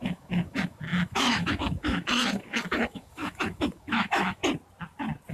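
Wild hares in white winter coat squaring off in a territorial fight, giving a quick run of short, gruff grunts, about three a second, loudest about one and a half seconds in.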